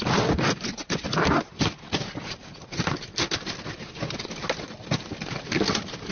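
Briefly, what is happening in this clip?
Chicken wire rattling and clicking as it is handled against a clear plastic storage tote, a dense jangling clatter with sharp knocks.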